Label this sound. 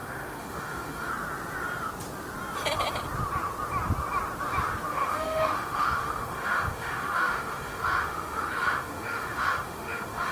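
birds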